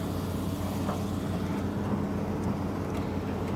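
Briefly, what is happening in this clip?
Hydraulic excavator's diesel engine running steadily under working load as the arm and bucket dig mud, heard from inside the cab, with a few faint knocks.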